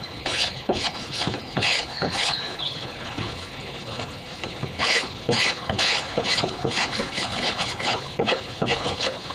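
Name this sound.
bamboo scraping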